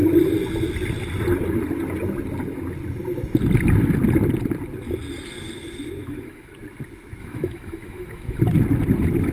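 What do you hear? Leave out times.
Scuba regulator breathing heard underwater.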